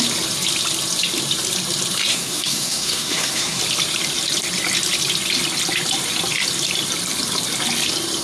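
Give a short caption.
Bathroom sink tap running, the stream splashing into the basin and over hands rinsing freshly hard-boiled eggs as they are peeled, with small ticks and splashes throughout.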